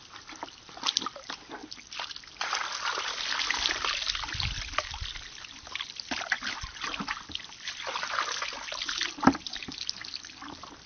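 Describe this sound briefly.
Water poured from a plastic bucket over river sand and gravel in a gold-prospecting classifier sieve, trickling through into the pan below, in several pours with short pauses between; the bucket is dipped into the river to refill.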